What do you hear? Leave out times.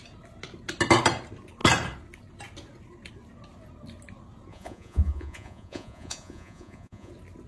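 Chopsticks and porcelain plates clinking and clattering in short, scattered knocks, with a few longer slurps of noodles being sucked up.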